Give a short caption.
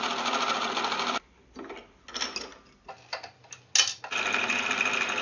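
Bench drill press running, its bit cutting into a small metal bar.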